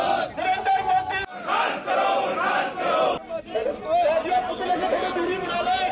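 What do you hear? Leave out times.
A crowd of men chanting the slogan "zindabad" over and over in unison.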